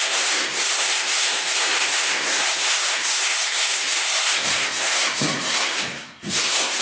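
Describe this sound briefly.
Handheld sanding block with sandpaper sanding dried drywall joint compound (mud) in up-and-down strokes, to feather a crack repair smooth into the wall.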